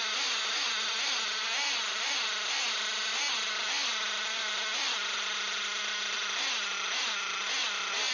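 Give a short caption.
Picco .28 two-stroke glow (nitro) engine of an RC buggy running during its break-in, its pitch wavering up and down.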